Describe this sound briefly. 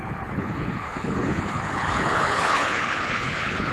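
Steam locomotive working as it hauls a passenger train, a loud, steady rushing sound that swells and fades a few times.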